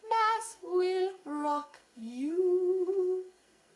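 A woman's voice singing a short four-note phrase: three short falling notes, then a last note that slides up and is held for about a second.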